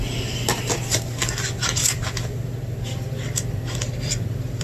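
Paper pages of an oracle card guidebook being leafed through: a scatter of soft rustles and light taps over a faint steady low hum.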